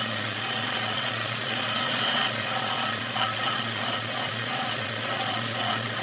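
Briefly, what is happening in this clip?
Wood lathe running with a steady motor hum while a hand-held gouge cuts into a spinning wooden disc, a rough scraping that comes in quick rhythmic pulses in stretches.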